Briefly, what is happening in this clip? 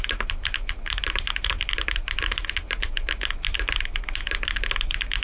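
Steady fast typing on a mechanical keyboard fitted with lubed Gateron Vermilion Bird linear switches on the letter keys and a lubed JWK Cobalt Blue switch under the spacebar: a dense run of keystroke clacks, broken by a couple of brief pauses.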